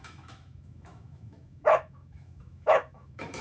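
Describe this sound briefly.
Dog barking.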